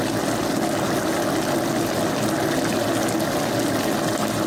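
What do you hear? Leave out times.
Plantain and vegetable stew bubbling at a steady boil in a pan on a gas stove.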